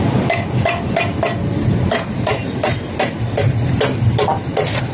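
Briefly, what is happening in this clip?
Steel mason's trowel scraping and tapping on concrete hollow blocks and mortar.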